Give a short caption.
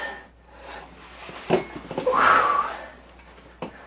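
A man's strained grunts and forceful breaths under a heavy dumbbell bench press.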